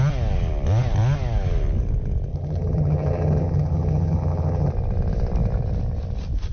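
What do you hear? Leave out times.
Stihl MS 150 two-stroke top-handle chainsaw running, revved up and down in three bursts with steadier running in between.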